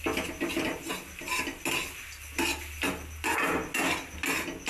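A metal spatula scraping and knocking against a metal kadhai as thick, crumbly wheat-flour halwa is stirred. The strokes come at about two a second, unevenly spaced.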